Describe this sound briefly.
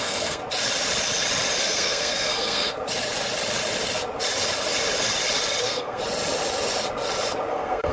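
A turning tool cutting into a large block of wood spinning on a wood lathe, a continuous rasping scrape as shavings peel off, broken by several brief gaps.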